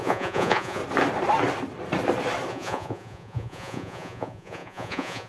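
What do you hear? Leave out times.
The nylon carry bag of a folding camping chair and the chair's folded fabric rustle and scrape as the chair is handled and pulled out of the bag.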